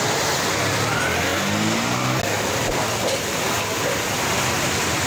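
Steady loud hiss of oil sizzling and flames flaring in several karahi pans of beef tikka, mixed with street noise. About one and a half seconds in, an engine's rising note comes through briefly, and a single sharp click follows about a second later.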